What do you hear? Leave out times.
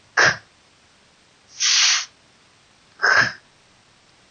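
A woman sounding out isolated Spanish consonants without vowels.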